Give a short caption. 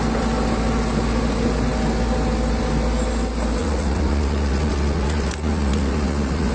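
Hitachi 110 hydraulic excavator's diesel engine running steadily while it is being operated, a constant low drone.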